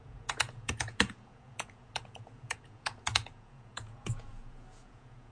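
Typing on a computer keyboard: a quick, irregular run of key clicks that stops a little after the middle.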